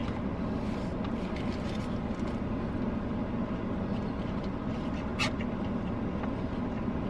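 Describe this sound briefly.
Steady low hum of a running car heard from inside the cabin.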